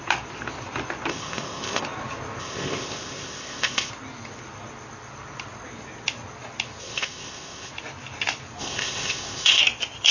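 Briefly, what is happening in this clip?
Plastic spoon stirring in a plastic tub of glue: irregular clicks and taps of spoon on tub.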